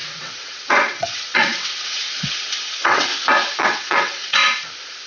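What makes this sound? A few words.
frying onion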